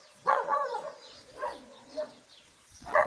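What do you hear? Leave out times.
Dogs barking over and over.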